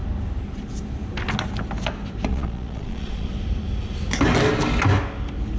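Paper sheets rustling and tapping as they are handled. Then, about four seconds in, the Rhin-O-Tuff HD7000 binding punch makes one heavy punching stroke: a loud clunk and a second knock less than a second later.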